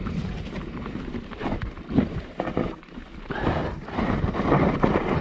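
Mountain bike rattling over wet roots and mud: irregular knocks and clatters from the wheels and frame, with rushing tyre noise growing louder about three seconds in.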